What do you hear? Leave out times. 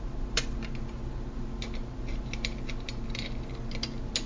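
Small metal clicks and light taps as the cover plate is fitted onto a Weiser deadbolt's lock body.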